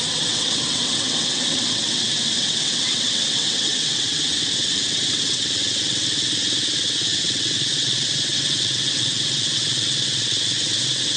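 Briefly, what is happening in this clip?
Steady high-pitched droning of insects, unbroken throughout, with a low steady rumble underneath.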